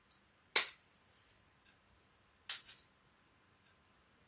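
Vice grips (locking pliers) crimping a connector onto a ground wire: two sharp metallic snaps about two seconds apart, the first the louder.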